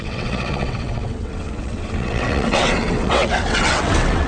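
Wolf growling and snarling in several harsh bursts, over a low rumble that swells toward the end.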